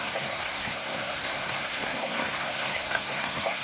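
Shallow mountain stream flowing over stones, a steady trickling and babbling.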